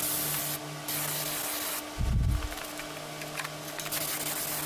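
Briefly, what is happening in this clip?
Compressed-air paint spray gun hissing as the trigger is pulled.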